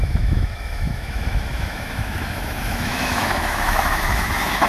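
Toyota station wagon on front snow chains driving slowly through deep snow, its tyres and chains crunching the snow louder as it comes close, over a steady rumble of wind on the microphone.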